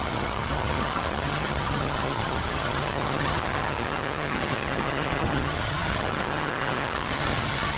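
Air buffeting the microphone, a rushing noise with a deep rumble that swells in two surges through the middle, over a faint steady low hum.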